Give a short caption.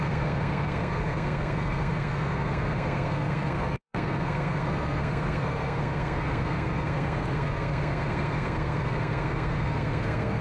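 Steady low drone of a semi-truck's engine and road noise heard from inside the cab while cruising at highway speed.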